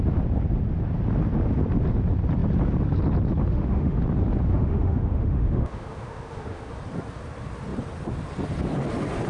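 Heavy wind rumble on the microphone of a camera on a motorcycle moving at speed, over road and traffic noise. About five and a half seconds in it cuts abruptly to quieter street-traffic noise as the motorcycle filters slowly between vehicles.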